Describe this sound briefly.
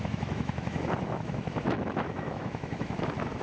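CH-47 Chinook tandem-rotor helicopter hovering close by, its rotors beating and turbines whining steadily as it climbs to lift an underslung artillery piece off the ground.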